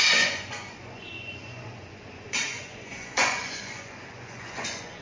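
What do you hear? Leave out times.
Stainless steel cookware clanking and scraping as a perforated steel colander, used as a lid, is lifted off a kadai steaming a covered tiffin box. There are several sharp metal clanks.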